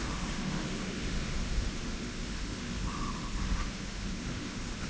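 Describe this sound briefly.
Outdoor ambience under a steady low rumble.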